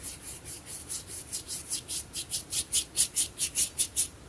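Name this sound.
paintbrush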